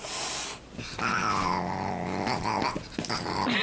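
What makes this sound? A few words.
dog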